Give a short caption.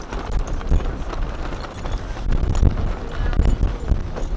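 Wind gusting over the microphone in an irregular, heavy low rumble, with flags flapping and knocking in the wind and people talking in the background.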